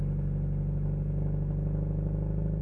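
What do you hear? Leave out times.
Subaru Impreza WRX STI's turbocharged flat-four engine idling steadily through an HKS Super Fire Racing M40i exhaust, heard close to the tailpipe. The engine is still warming up after a cold start.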